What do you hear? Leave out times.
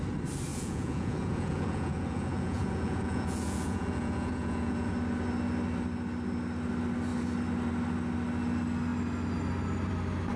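New Jersey Transit commuter train arriving.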